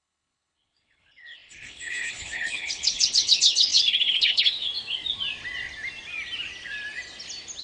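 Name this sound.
birds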